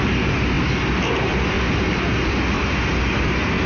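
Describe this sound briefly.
Automatic woodworking cut-off saw line running, a loud, steady machine noise from its motors and conveyor belts.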